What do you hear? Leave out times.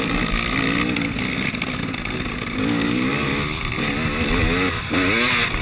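KTM 300 XC two-stroke dirt bike engine revving up and down as it rides a slippery trail.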